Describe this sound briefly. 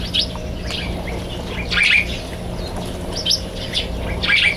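Sparrows chirping close to the mic inside a nest box with tiny hatchlings.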